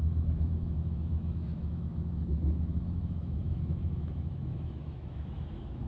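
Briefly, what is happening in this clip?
Engine and tyre rumble of a vehicle driving on a highway, heard from inside the cab: a steady low drone with an engine hum.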